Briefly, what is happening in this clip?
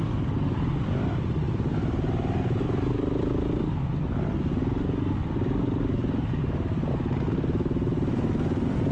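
KTM EXC-F 350 single-cylinder four-stroke enduro engine running continuously, its pitch rising and falling with the throttle.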